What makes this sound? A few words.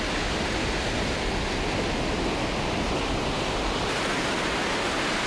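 ocean waves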